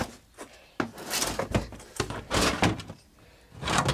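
Rummaging in a metal horse-feed bin: a string of sudden scrapes, rustles and knocks as the feed and bin are handled.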